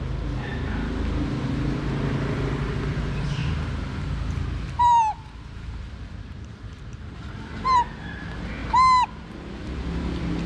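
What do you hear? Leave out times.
A monkey gives short, high-pitched calls that rise and fall, close to the microphone.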